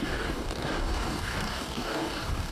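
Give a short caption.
Mountain bike rolling over a trail: steady tyre and rushing noise.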